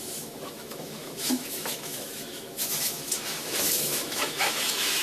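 Cardboard packaging being handled and opened by hand: rustling and scraping of cardboard, with a sharp knock about one and a half seconds in and a few clicks and scrapes near the end.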